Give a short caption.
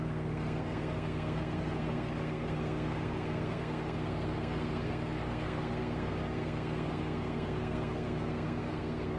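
Frick circular sawmill running steadily: the drone of the engine driving the belts and the spinning blade.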